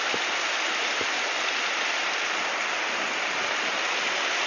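Heavy rain pouring down steadily, an even hiss of water.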